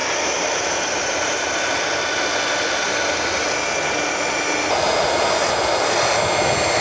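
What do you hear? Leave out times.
Electric round-knife cloth cutting machine running with a steady whine, its circular blade spinning against the built-in sharpening stone to hone the edge.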